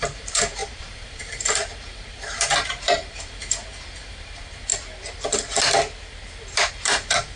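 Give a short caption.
Irregular light metallic clicks of a domestic knitting machine's latch needles being pushed and moved by hand along the needle bed, some coming in quick pairs or small clusters.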